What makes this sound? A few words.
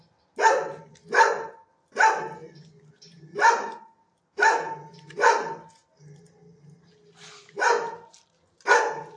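dog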